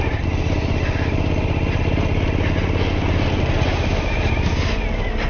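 Suzuki V-Strom 1050XT's V-twin engine running at steady revs as the motorcycle rides on through sand and gravel.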